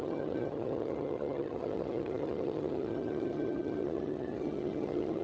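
Steady droning hum of a Balinese kite's bow hummer (guwangan) vibrating in strong wind, with faint short higher tones coming and going.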